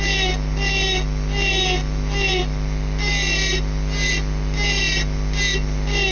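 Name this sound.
glass engraving tool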